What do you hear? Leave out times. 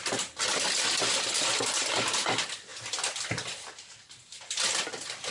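A spatula scraping and patting cooked rice, spreading and pressing it into a glass baking dish and scooping more from a pot.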